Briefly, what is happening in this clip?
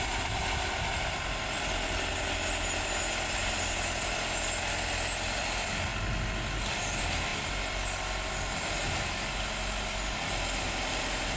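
Engine of an amphibious aquatic weed-harvester boat running steadily under load, with water churning around its hull and wheels as it works through reeds.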